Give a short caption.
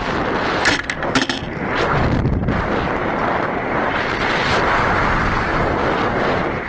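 Wind rushing over the onboard camera of a model rocket in flight.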